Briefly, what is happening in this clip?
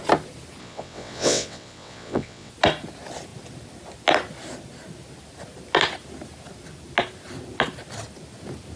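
Silicone pop-it fidget toy's bubbles being pressed one at a time with the fingers.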